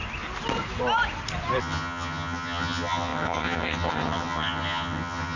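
One sharp impact of a pitched baseball at home plate about half a second in, with children and adults calling out intermittently around it.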